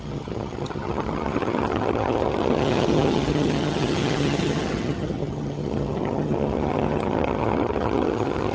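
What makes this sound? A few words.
waves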